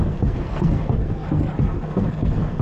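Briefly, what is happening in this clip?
Water lapping and splashing against a kayak hull, with a dense run of small knocks and a low steady hum underneath.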